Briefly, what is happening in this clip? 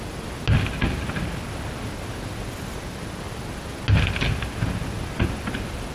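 Distant aerial firework shells bursting.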